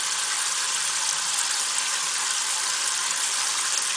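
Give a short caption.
Kitchen faucet running steadily, its stream falling on an African grey parrot and splashing into a stainless steel sink.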